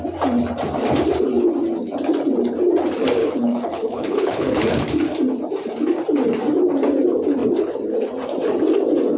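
A flock of domestic pigeons cooing continuously, many birds' low calls overlapping.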